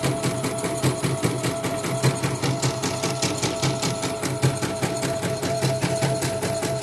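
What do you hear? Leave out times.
CNY portable embroidery machine stitching steadily on a test run after repair: a rapid, even clatter of needle strokes over a steady motor whine.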